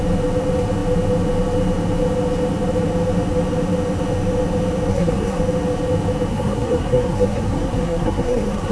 Szymanowskiego, Lidl store - locked in a compartment
recorder was locked in a smal plastic trunk of a scooter, which was parked on a store parking lot nearby AC units. they turn off for a little while and you can hear the ambience of the parking lot. later in the recording the AC units kick back on. (roland r-07 internal mics)